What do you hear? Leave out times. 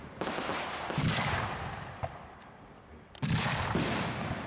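Aerial fireworks display.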